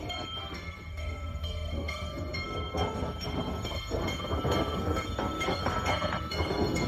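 Union Pacific Big Boy 4014, a 4-8-8-4 articulated steam locomotive, passing at low speed: a low rumble, with loud bursts of steam exhaust starting about three seconds in. A bell rings steadily about twice a second throughout.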